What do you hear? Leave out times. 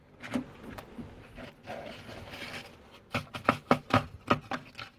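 Bearded dragon chewing a locust.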